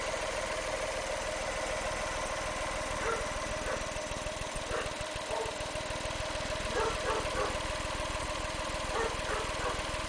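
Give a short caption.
Honda Acty mini truck's engine idling steadily.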